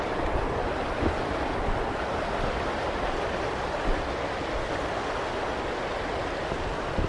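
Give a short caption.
Steady rushing of a river running over rocky rapids, with scattered light knocks and rustles.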